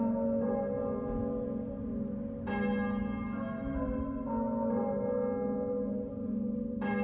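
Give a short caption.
Fully muffled church bells rung in mourning.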